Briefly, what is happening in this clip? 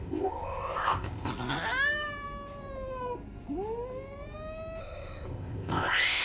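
Frightened cats yowling and snarling while held down for an injection.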